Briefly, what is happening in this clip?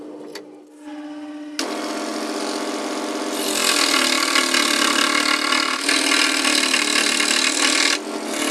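Electric scroll saw with its blade cutting through a thick wooden board. A steady motor hum.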